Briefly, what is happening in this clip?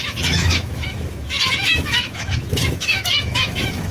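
A flock of small caged finches, zebra finches among them, chirping and calling without pause in a dense chatter, with a few low thumps scattered through it.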